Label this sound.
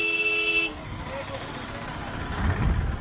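vehicle horn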